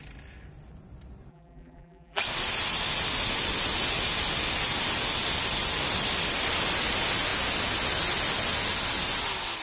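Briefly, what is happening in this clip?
Sliding compound miter saw cutting aluminium T-slot extrusion.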